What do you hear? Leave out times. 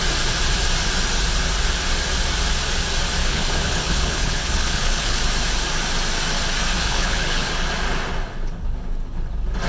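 Steady hiss of an automatic car wash's water spray on the windshield and body, heard from inside the car over a low machine rumble.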